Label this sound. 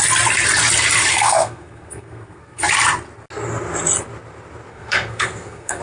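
water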